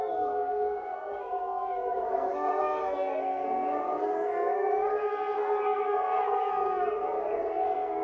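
A pack of gray wolves howling in chorus: several long howls overlapping at different pitches, some held steady while others glide up and down.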